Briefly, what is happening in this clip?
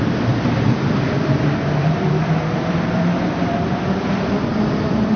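A Kitakyushu Monorail train, a rubber-tyred straddle-beam monorail, running on its elevated guideway as it pulls away from the station.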